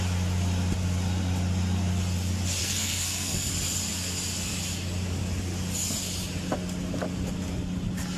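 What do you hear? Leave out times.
Steady low machine hum with a hiss that comes and goes.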